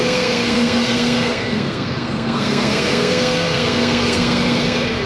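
Air-conditioner outdoor unit's fan motor running on test after a bearing replacement: a loud, steady rush of air through the grille with a hum underneath.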